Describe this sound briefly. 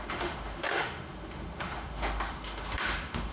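Scattered clicks and taps of hands threading and winding a new string at the tuning pegs of a 12-string acoustic guitar's headstock.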